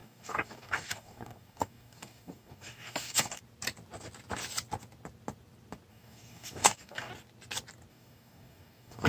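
Glossy paper pages of a booklet being flipped by hand: an irregular string of quick rustles and flaps, with a brief pause about six seconds in.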